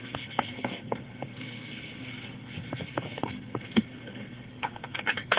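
Soft scratchy rubbing of an ink applicator working ink onto a paper tag, in patches, with scattered light clicks and taps. A single sharper knock comes about four seconds in, and a quick run of clicks near the end as the hand presses onto an ink pad.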